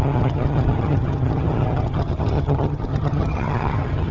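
Steady low rumble of a car driving at highway speed on a wet road, heard from inside the cabin: engine and tyre noise with a hiss of road noise over it.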